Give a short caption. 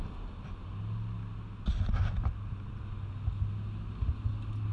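Small camera drone flying, its motors giving a steady low hum.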